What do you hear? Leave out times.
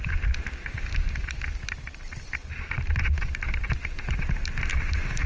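Mountain bike descending a loose gravel dirt trail, heard from a helmet-mounted camera: wind rumble on the microphone, with the tyres crunching over stones and the bike rattling and clicking over the bumps.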